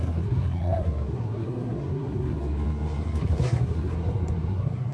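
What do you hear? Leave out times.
Caterpillar C13 ACERT diesel of a 2009 NABI 40-SFW transit bus, with its ZF Ecomat 6-speed automatic, heard from on board as the bus pulls away and cruises: a deep, strong engine note that swells and eases several times. Its pitch climbs and drops back repeatedly as the transmission shifts, with occasional sharp knocks and rattles from the bus body.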